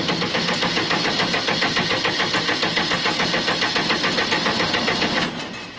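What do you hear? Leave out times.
Caterpillar 3054 (Perkins) four-cylinder diesel engine being cranked by its starter motor.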